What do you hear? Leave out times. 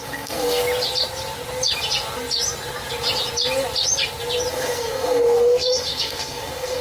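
Small birds chirping in rapid, repeated short calls, over a buzzing insect whose pitch wavers up and down.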